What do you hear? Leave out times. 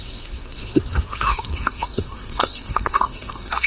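Footsteps crunching in fresh snow: faint, irregular crunches and clicks.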